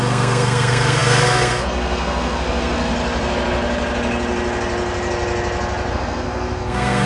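Ventrac SSV sidewalk machine's engine running steadily under light load as it drives with the drop spreader. Its note drops lower and duller about one and a half seconds in and returns to a higher hum near the end.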